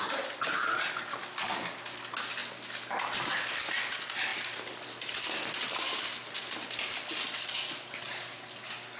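Two small dogs play-fighting on a hardwood floor: dog whines and yips mixed with irregular scuffling and claws scrabbling on the boards.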